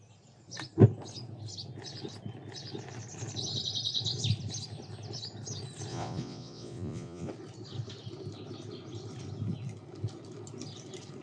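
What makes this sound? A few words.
rustling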